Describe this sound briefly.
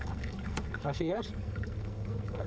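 Fishing kayak under way, water washing along the hull over a steady low drone.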